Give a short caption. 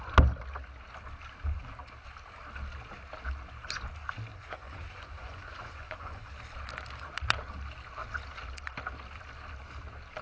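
Water rushing and splashing against the hull of a racing kayak under way, with paddle strokes and an uneven low rumble at the bow.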